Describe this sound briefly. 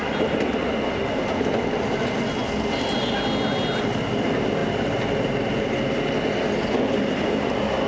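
Motorized sugarcane juice press running steadily as cane stalks are fed between its steel rollers.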